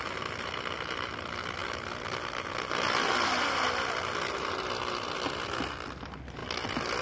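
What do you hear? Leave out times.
Corded electric hand drill running with a cross-shaped mixing paddle, churning white waterproofing coating in a plastic bucket.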